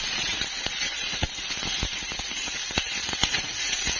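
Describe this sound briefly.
Sliced red onions sizzling in hot cooking oil in a stainless steel frying pan: a steady frying hiss, with scattered light clicks as a utensil stirs them against the pan.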